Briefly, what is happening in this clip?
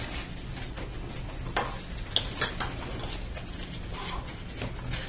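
Paper and card being handled and cut at a craft table: light rustling, scraping and small clicks.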